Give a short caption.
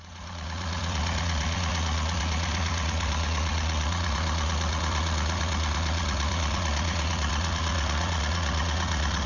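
Van's RV-6A's four-cylinder opposed aircraft engine running steadily at low power, with the cowling off and the propeller turning.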